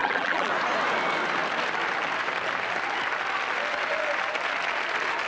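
Sitcom studio audience applauding, steady clapping that swells up just before and holds at an even level throughout.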